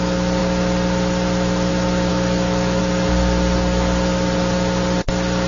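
Steady electrical hum and hiss on the audio line, holding several fixed tones. About five seconds in, the sound drops out for an instant with a sharp click.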